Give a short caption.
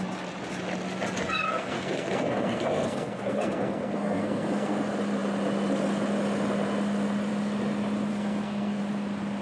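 Tractor engine running loudly and steadily as a Penta DB40 silage trailer unloads chopped corn.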